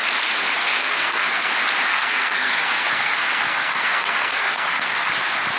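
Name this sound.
audience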